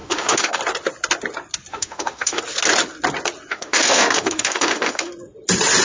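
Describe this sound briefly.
Light clinks and taps of a handcuff chain and small hard pieces.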